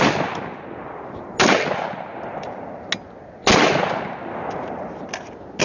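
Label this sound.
rifle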